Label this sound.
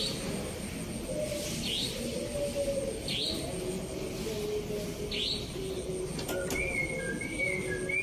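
bulbul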